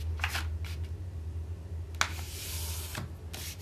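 A sheet of letter-size paper being folded to the centre and creased by hand. There are a few brief rustles, a sharp crackle a little past halfway, then about a second of steady rubbing as fingers slide along the fold.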